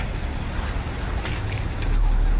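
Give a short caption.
Car creeping forward on wet asphalt.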